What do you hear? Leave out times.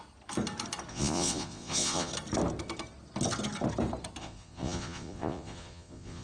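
Hand winch on a car trailer being worked.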